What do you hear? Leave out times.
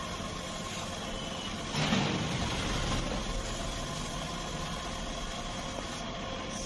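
Steady mechanical hum of a running motor under the air hiss of a gravity-feed spray gun laying paint onto a motorcycle fuel tank.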